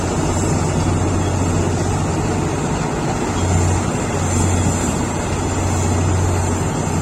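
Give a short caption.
Heavy diesel engines of a Komatsu PC1800 hydraulic mining excavator and a Caterpillar 777D haul truck running with a steady low drone that swells and eases as the excavator swings and digs.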